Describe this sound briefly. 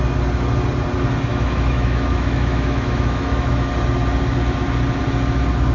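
Metra diesel locomotive and train standing at a station platform, the engine running with a steady low drone.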